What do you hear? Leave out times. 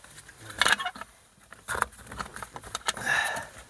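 Plastic trim cover around the rear-view mirror and rain sensor being handled and fitted against the windscreen mount: a string of irregular clicks and taps with short bursts of plastic rubbing and scraping.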